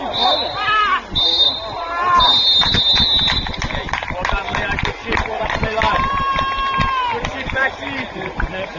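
Referee's whistle blown three times, two short blasts then one long, the full-time signal, over distant players' shouts. A run of sharp claps follows, and a long held shout comes near the end.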